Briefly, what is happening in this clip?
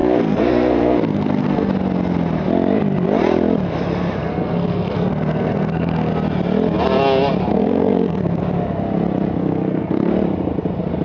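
Motocross dirt bike engines at race pace, the rider's own bike revving up and dropping back over and over with throttle and gear changes.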